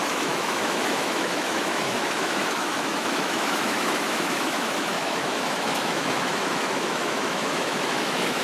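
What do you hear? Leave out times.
Rushing creek water, a loud, steady wash of running water that stays even throughout.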